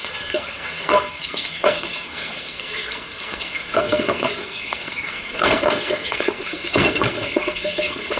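Sharp wooden knocks as arms strike the wooden posts of a Saam Sing Jong training set: one knock, another soon after, then short flurries of several knocks around the middle and again a little later.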